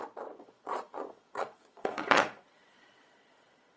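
Scissors snipping through fabric, about four short cuts over the first two and a half seconds.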